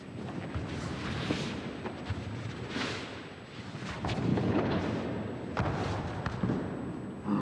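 Two jujutsu practitioners grappling on a matted dojo floor in a sword-disarming throw: continuous rustling of gi and hakama and shuffling feet, with several surges of movement and sharp thuds as the swordsman is taken down to the mat.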